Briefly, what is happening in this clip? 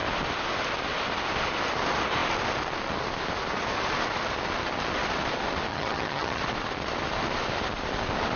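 Heavy rain falling steadily, heard from under an umbrella.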